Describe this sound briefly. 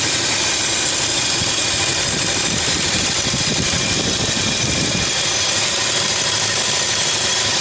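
The engine of a 2004 Toyota Kijang Kapsul idling steadily, heard close up from above the open engine bay.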